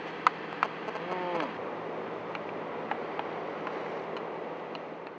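A metal spoon clinking a few sharp times against a bowl over a steady low hum of idling engines and traffic, with a brief wavering sound about a second in.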